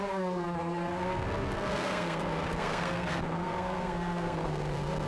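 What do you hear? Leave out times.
FPV racing quadcopter's brushless motors and propellers whining, the pitch rising and falling with the throttle.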